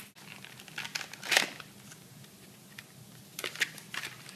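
Clear plastic blister packaging being handled and pulled apart, crinkling with scattered sharp crackles and clicks. The loudest crackle comes about one and a half seconds in, and a few more come near the end.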